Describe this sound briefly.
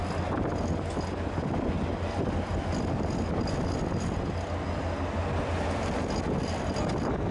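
Outboard boat motors running at low speed, a steady low drone.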